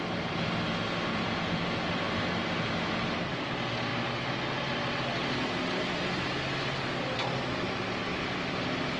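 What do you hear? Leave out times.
Truck crane's diesel engine running steadily while it holds a fiberglass pool shell on its slings.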